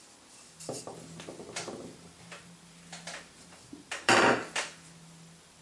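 Handling noise: hands setting down a plastic glue bottle and picking up and fitting small wooden pieces, a cup and its handle, on a wooden tabletop. A run of light knocks and clicks, the loudest a little past halfway, with one last click near the end.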